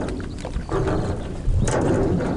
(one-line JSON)
{"title": "Woodbridge, UK - pigs chewing stones", "date": "2022-05-02 17:28:00", "description": "sows reared outdoors on an industrial scale in bare sandy soil continually, audibly chewing on stones which they drop and play with in their empty metal troughs; abnormal behaviour expressing frustration with nothing to forage, a way of managing stress and coping with a poor diet.\nMarantz PMD620", "latitude": "52.12", "longitude": "1.45", "altitude": "21", "timezone": "Europe/London"}